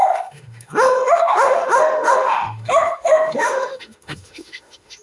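Young dogs barking and yipping in quick succession, a string of short high calls for about three seconds, as they jump up to greet a person.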